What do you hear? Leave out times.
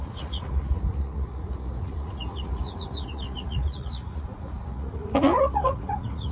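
A mother hen clucking in a few short bursts, over almost constant high, quick peeping from her half-grown chicks.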